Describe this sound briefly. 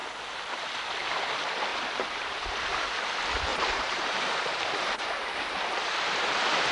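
Small waves washing on a sandy shore, a hiss that swells and eases in slow surges.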